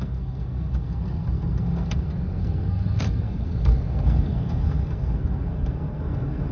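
Truck on the road: a steady low engine and road rumble, with a few faint clicks.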